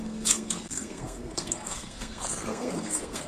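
Close-up eating sounds: chewing and wet mouth smacks of chicken and rice, with scattered sharp clicks, the strongest about half a second in.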